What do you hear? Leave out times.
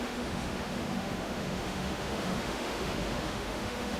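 Steady rush of wind buffeting the microphone, mixed with the wash of the sea churned up by a moving ship, with a few brief low gusts thumping the microphone.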